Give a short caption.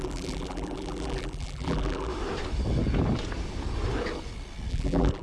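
Downhill mountain bike riding a dirt trail: tyres rumbling over the dirt, with the bike rattling and knocking at irregular intervals over bumps and jump landings, and wind buffeting the microphone.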